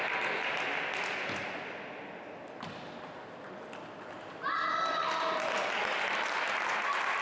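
Table tennis match sound: applause dies away, then there are a few sharp ticks of the celluloid ball during a quiet rally. About four and a half seconds in, a high voice cries out and applause breaks out again.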